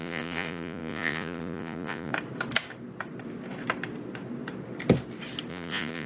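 LIFX Beam plastic light bars and corner piece clicking and tapping against each other as they are handled and their magnetized ends are fitted together: scattered light clicks, with one louder knock about five seconds in.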